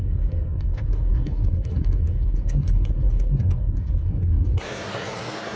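Steady low rumble of a car driving along a road, heard from inside, with faint light ticks scattered over it. About four and a half seconds in it cuts off suddenly to the even rushing of a shallow stream pouring over rocks.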